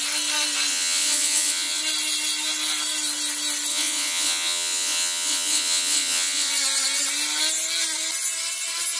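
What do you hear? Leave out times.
Angle grinder running with an abrasive disc against a steel cleaver blade, grinding the rust off. A steady motor whine sits over a grinding hiss.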